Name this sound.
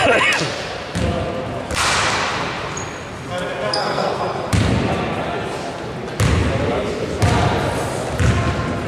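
basketball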